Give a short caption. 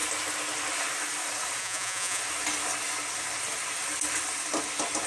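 Bengali mustard-gravy fish curry (bhola bhetki jhal) bubbling and sizzling in a pan on a gas burner.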